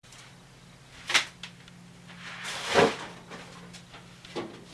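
Kitchen cupboard doors and dishes being handled at the counter: three sharp knocks and clacks, about a second in, about three seconds in (the loudest) and near the end, over a steady low hum.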